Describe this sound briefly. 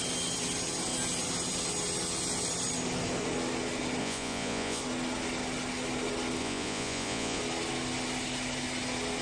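CNC 32TA automatic sliding panel saw running, its circular blade cutting a wood panel pushed along the sliding table: a steady machine hum with sawing noise.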